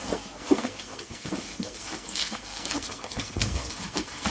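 Cardboard shipping box rustling and scraping, with scattered faint knocks, as a tightly packed boxed toy is worked out of it.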